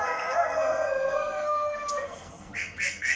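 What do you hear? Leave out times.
Several roosters crowing, their long calls overlapping.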